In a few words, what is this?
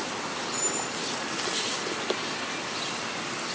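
ambience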